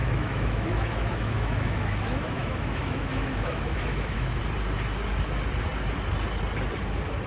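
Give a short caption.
Outdoor city street sound.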